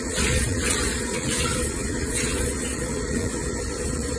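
Water running steadily, with a few soft splashes from a cat being washed in a plastic bucket of water.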